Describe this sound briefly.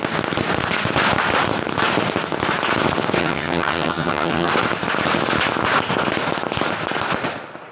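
Firecrackers going off on the ground in rapid succession, a dense, unbroken crackle of bangs that keeps going the whole time.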